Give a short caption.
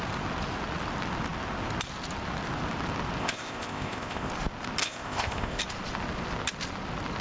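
A sickle cutting and tearing through brush.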